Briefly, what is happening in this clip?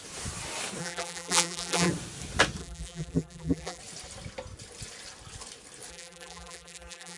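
Liquid being poured and splashing steadily, fuel going in during refuelling.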